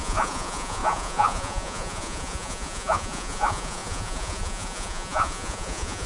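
Six short animal calls, two of them in quick pairs, over a steady hiss and low hum.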